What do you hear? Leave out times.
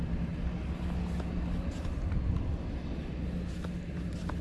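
An engine running steadily with a low, even hum, over a rumbling background, with a few faint ticks.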